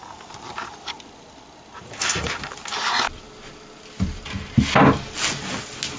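A wooden board rubbing and sliding across a 2x4 wood frame, then knocking down into place with a few wooden knocks, the loudest about four and a half seconds in.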